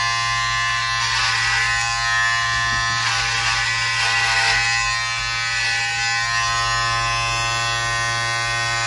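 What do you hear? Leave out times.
Electric hair clippers buzzing steadily while shaving long hair down to a buzz cut.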